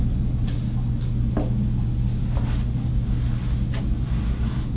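Steady low hum, with a few faint clicks over it.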